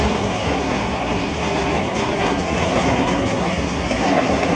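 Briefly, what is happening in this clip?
Freight train of loaded flatcars passing at a steady pace: continuous, even noise of steel wheels running on the rails.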